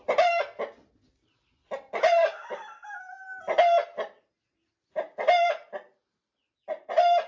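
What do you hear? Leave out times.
Chicken cackling.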